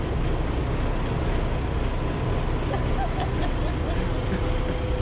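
Semi-truck's diesel engine idling: a steady low rumble that holds unchanged.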